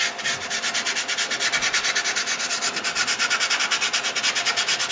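Fingertips rubbing dry pastel back and forth on sandpaper, blending the colours: a rapid, even, scratchy rubbing of roughly six strokes a second.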